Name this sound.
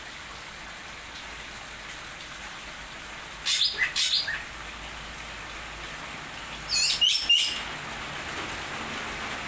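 bird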